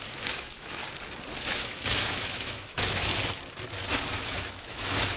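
Thin clear plastic sheeting crinkling and rustling close by as it is handled and pushed down into a large earthenware crock to line it. The rustle is continuous and comes in uneven, louder waves.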